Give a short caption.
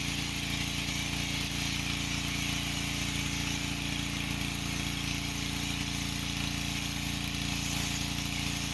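Ryobi pressure washer's engine running steadily, with the hiss of the foam cannon spraying soap.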